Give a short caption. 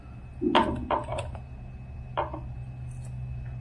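Computer keyboard keys pressed one at a time as scattered clicks.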